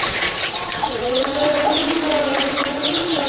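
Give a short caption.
Chickens calling: many rapid high peeps over a long, wavering lower call that rises and falls in pitch, with a few sharp clicks.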